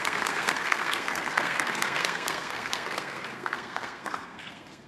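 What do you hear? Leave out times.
Audience applauding.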